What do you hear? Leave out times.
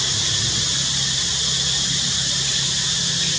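Steady high-pitched background hiss with a low hum underneath, unchanging throughout; no distinct sound from the animals.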